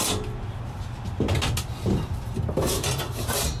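Sheet-metal access panel of a gas furnace being worked loose and pulled off: a short burst from a cordless drill right at the start, then scattered scrapes and knocks of metal on metal.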